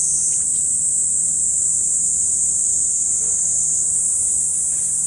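Insects singing in a continuous, loud, high-pitched chorus, with a faint steady low hum underneath.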